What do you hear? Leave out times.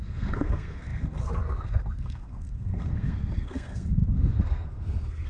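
Wind rumbling on the microphone, with shallow lake water lapping and sloshing around a wading angler's legs.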